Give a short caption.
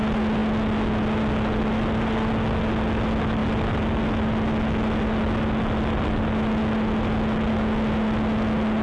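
Electric motor and propeller of an FMS Kingfisher RC plane at steady cruising throttle: a constant whine under loud rushing airflow on the nose-mounted camera.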